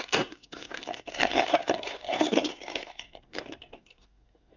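Wrapper of a 1998 Topps Chrome football card pack being torn open and crinkled in the hands: a dense crackle that stops about four seconds in.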